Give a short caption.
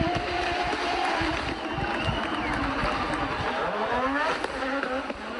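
Audi Sport Quattro's turbocharged inline five-cylinder engine revving hard, its pitch climbing and dropping again and again as it is driven through the gears.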